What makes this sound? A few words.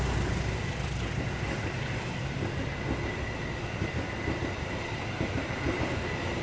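passenger train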